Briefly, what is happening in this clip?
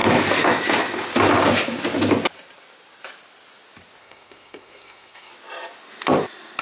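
Hands handling a moulded plastic 3D printer cover panel.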